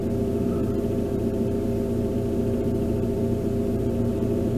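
JCB 535 telehandler's diesel engine idling steadily, a constant hum of several even tones, heard from inside the cab.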